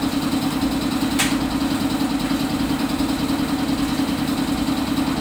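Steady machine hum, like an engine idling, with a single sharp click about a second in.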